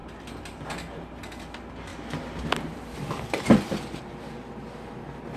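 Scattered light clicks and knocks, the loudest a thump a little under three and a half seconds in.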